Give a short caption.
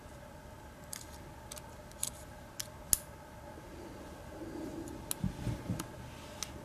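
Lock pick and tension wrench working the pins inside a blue American Lock 1100 padlock.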